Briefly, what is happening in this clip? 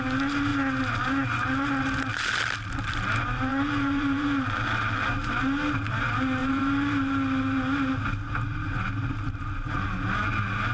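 Race-built Vauxhall C20XE 2.0-litre 16-valve four-cylinder on throttle bodies, heard from inside the cabin of a Class 3 autograss Toyota Starlet, running hard at racing revs. Its pitch climbs and drops again and again as the throttle and the sequential gearbox are worked, over a constant rumble from the car on the rough track.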